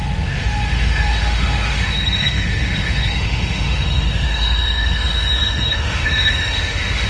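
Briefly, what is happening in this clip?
CSX coal train running slowly through a curve, a low rumble under a steady, high-pitched squeal of wheel flanges grinding against the curved rail.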